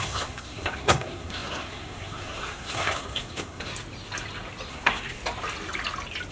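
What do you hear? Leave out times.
Hands stirring and rubbing sliced lotus root in a steel basin of water, with irregular splashing and sloshing.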